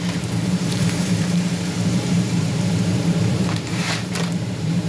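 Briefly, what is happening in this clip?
A steady low mechanical hum from the kitchen, with irregular short rustles of a paper bag as dry millet is shaken out of it for measuring.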